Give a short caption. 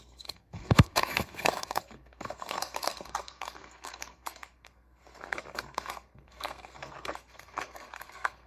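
Crinkling and rustling of a packaging pouch from an MRE meal in several bursts as it is handled and squeezed in the hands.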